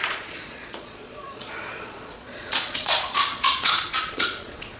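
Crisp fried panipuri (golgappa) shells crunching and crackling. There is one sharp crack at the start, then a quick run of about seven crackles a little past halfway.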